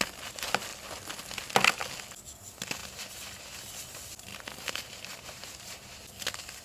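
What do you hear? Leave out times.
Hands crushing and crumbling blocks of reformed gym chalk into powder: a run of irregular crisp crunches and crackles.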